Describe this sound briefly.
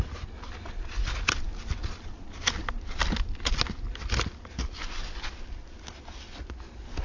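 Metal hand digging tool scraping and raking dry, root-filled soil, with scattered sharp clicks and scratches as dirt and small stones are dragged and flicked aside.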